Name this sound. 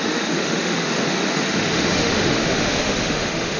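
ocean waves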